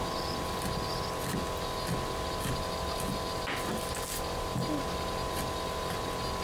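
Kitchen knife scoring the sinew along the fatty edge of pork loin slices, its blade knocking lightly on a wooden cutting board: a string of faint, irregular taps, the loudest a little under four seconds in.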